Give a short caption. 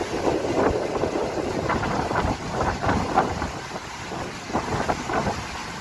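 Typhoon wind and heavy rain, gusting unevenly and buffeting the phone's microphone.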